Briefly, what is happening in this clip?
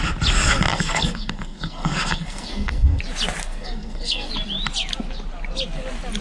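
Small birds chirping over and over in short, quick calls, with brief rustles and knocks close by.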